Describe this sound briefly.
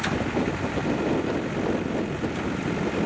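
Wind buffeting the microphone in gusts, over the steady running of a JCB backhoe loader's diesel engine as it works its boom to lift a carcass from the water.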